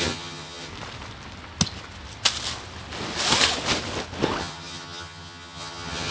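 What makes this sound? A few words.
crow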